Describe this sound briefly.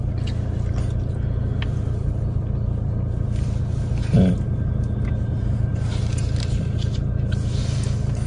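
Steady low rumble of a Chevrolet car heard from inside its cabin.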